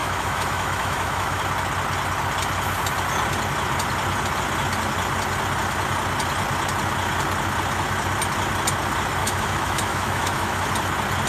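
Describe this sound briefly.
Large diesel engine idling steadily, an even low rumble that does not change.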